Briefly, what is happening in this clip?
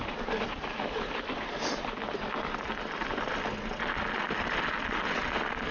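Specialized Fuse Comp 29 mountain bike riding a frozen sand trail: steady tyre noise with a scatter of small rattles from the bike.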